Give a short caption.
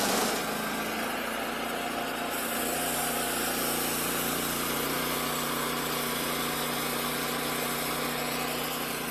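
Sawmill's petrol engine running at a low idle.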